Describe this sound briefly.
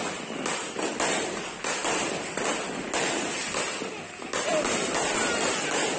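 Aerial fireworks going off in a rapid barrage.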